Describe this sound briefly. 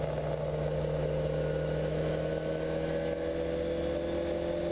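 Race-prepared Ford Escort's engine heard from inside the stripped cabin, driven around a track with its pitch rising and falling as the driver accelerates and eases off.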